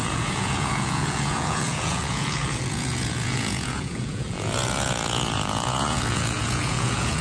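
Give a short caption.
Pit bike engines revving on a dirt track, several at once, rising and falling in pitch as the riders open the throttle and shift.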